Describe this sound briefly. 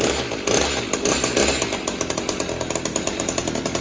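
Echo CS-590 chainsaw's two-stroke engine running just after its first pull-start.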